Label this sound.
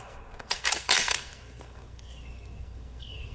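rifle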